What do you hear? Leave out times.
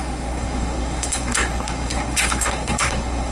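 Computer keyboard keystrokes: quick taps in short irregular clusters with brief pauses between them, as hotkeys are pressed.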